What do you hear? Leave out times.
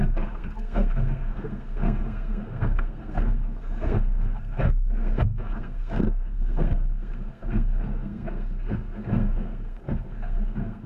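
Small sailboat's hull moving through choppy water: a steady rush of water with frequent irregular slaps and thumps of waves against the hull, and wind rumbling on the microphone.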